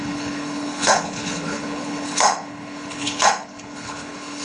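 Kitchen knife cutting potato into large chunks on a wooden cutting board: three sharp knocks of the blade, about a second apart.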